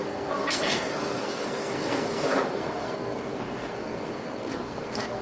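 Knife scraping and knocking as a large tuna is cut: a few short, sharp strokes, the strongest just under a second in and another around five seconds in. Under them runs a steady fan-like hum.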